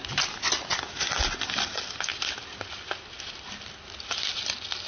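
Small plastic zip-lock bag of diamond painting drills crinkling faintly as it is handled in the fingers, in scattered light crackles and clicks.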